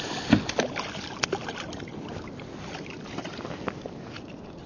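Near quiet on a fishing kayak at sea: a few faint, short clicks and knocks of handling on the boat in the first second or two, then only a faint background hiss.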